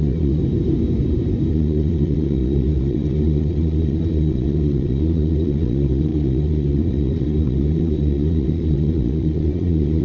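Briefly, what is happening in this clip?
Airliner jet engines and airflow heard from inside the passenger cabin in flight: a steady, loud low rumble with a faint high whine above it.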